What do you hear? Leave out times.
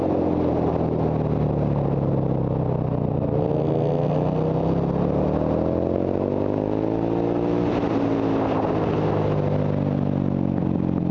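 Ducati Monster 1100 EVO's air-cooled L-twin engine under hard track riding, its pitch climbing and dropping again and again as it accelerates out of corners and shifts, with wind rush over the onboard microphone.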